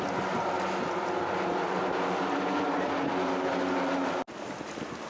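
A formation of light propeller aircraft flying overhead, their engines making a steady, layered drone. The drone cuts off suddenly about four seconds in, leaving a quieter, even noise.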